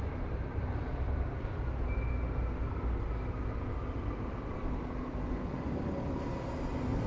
Berlin Alexanderplatz Station walk in pandemic times. Only few people around at a Wednesday around midnight.
(Sony PCMD50, DPA 4060)
Berlin, Germany, April 2021